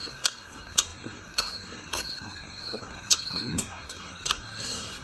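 Close-miked mukbang eating sounds: chewing a mouthful of crunchy singju salad and rice, with sharp wet mouth clicks and smacks about twice a second. A short low hum from the eater comes near the middle.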